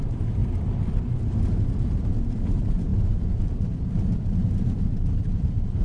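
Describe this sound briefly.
Cessna 172 on its landing rollout, heard inside the cabin: the engine is at idle and a steady low rumble carries through, with no clear pitch to it.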